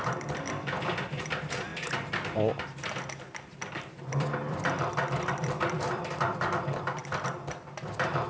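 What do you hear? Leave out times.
Voices talking and laughing over the irregular clicking and knocking of a hand-turned metal mixer working olive paste in a steel drum.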